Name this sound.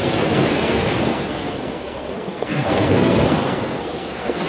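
ocean waves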